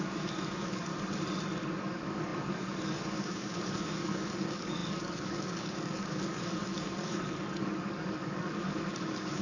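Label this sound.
hot horseshoe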